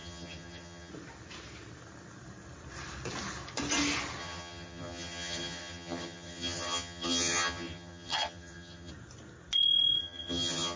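Spatula stirring chicken curry in a kadai, with a few scraping strokes against the pan. Two sharp knocks on the pan come about two-thirds of the way in, the second ringing briefly.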